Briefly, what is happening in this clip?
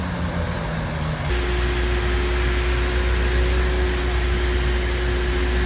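Road traffic.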